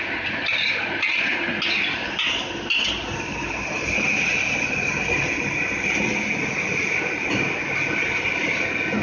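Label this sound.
metal scoop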